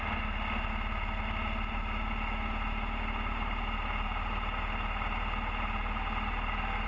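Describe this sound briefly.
Motorcycle engine running steadily while riding along the road, with constant wind and road noise.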